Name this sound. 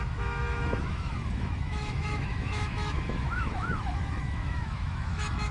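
motorcycle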